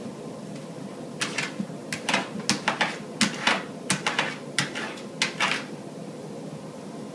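Siberian husky puppy's claws clicking on a tile floor as it moves around: a quick, irregular run of about fifteen sharp clicks, starting about a second in and stopping about five and a half seconds in.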